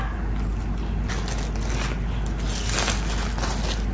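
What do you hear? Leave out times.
Clear plastic cling wrap crinkling and rustling as a sandwich is wrapped by hand, with small ticks and rubs along the way.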